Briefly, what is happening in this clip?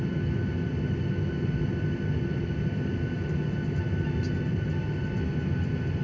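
Jet airliner heard from inside the cabin while taxiing: a steady engine hum and low rumble with a constant whine.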